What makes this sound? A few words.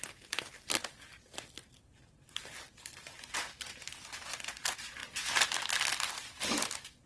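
plastic bag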